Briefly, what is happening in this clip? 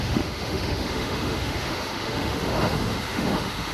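Uneven low rumble of a moving vehicle, with wind buffeting the microphone, while riding along a rough concrete road.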